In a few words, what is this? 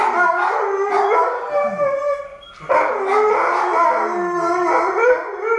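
dog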